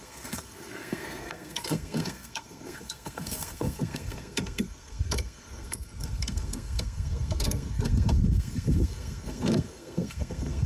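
Small metal parts of a knapsack sprayer's pump lever clicking and rattling against its plastic tank and frame as the lever is fitted and its nut is worked with pliers, with a low rumble of handling in the middle.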